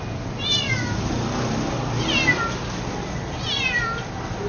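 A cat meowing three times, about a second and a half apart, each meow falling in pitch.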